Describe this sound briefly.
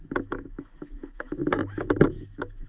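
Gloved hands handling and packing away a nylon medical bag and its contents.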